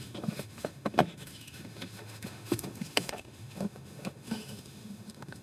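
Irregular clicks and knocks of a BMW E36 clutch pedal being handled and worked back onto its pivot pin in the pedal bracket, a dozen or so light taps, the sharpest about a second in and again about three seconds in.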